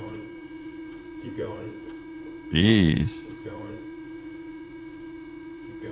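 Steady hum from the breath-test instrument running while a man blows into its hose mouthpiece. A short, loud sound cuts in about two and a half seconds in, and faint short voice-like sounds come every second or two.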